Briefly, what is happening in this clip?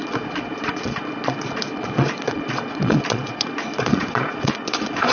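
Steel-jawed pliers clicking and scraping against the steel casing of a lithium AA battery as the casing is gripped and rolled back, with handling rustle from work gloves. Irregular small clicks throughout.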